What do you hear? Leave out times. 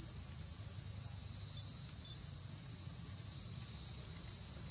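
Steady, high-pitched insect chorus.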